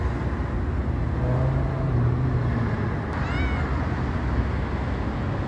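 A cat gives one short meow just past the middle, rising and falling in pitch, over a steady low hum.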